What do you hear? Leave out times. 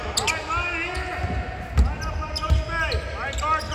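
Several basketballs bouncing and being dribbled on a hardwood court, an irregular patter of bounces from many players at once, with players' voices calling out over them.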